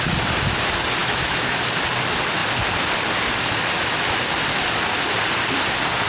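Steady rushing of a rock waterfall pouring into a pond, an even hiss-like wash of water.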